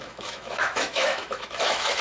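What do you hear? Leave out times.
Brown cardboard takeaway food box being torn and pulled open by hand: about six irregular bursts of tearing and scraping paperboard.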